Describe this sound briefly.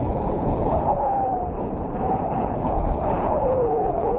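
Rushing air buffeting the camera's microphone in paraglider flight, a loud, steady rush. A whistling tone slides up and down through it a few times.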